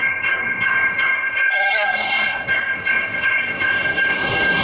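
Level crossing bell ringing steadily, about two and a half strikes a second. About two seconds in, an approaching V/Line VLocity diesel railcar sounds one horn blast of about a second. Near the end, the train's rumble swells as it nears the crossing.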